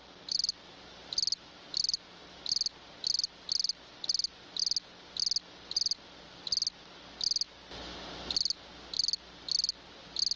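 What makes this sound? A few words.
insect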